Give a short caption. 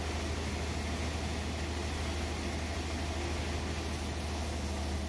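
Large log band saw running with a steady, heavy low hum.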